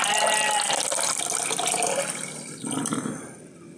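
Clear liquid poured from a glass into a plastic bucket of muddy water, splashing for about two and a half seconds and then tailing off.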